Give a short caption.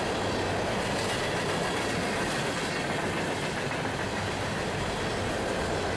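Horn of a CSX GE ES40DC locomotive sounding a long blast as the train approaches.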